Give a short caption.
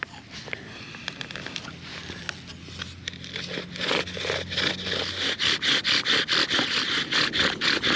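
Wooden fire-by-friction drill grinding into a wooden hearth board. It starts as faint rubbing from a hand-drilled spindle.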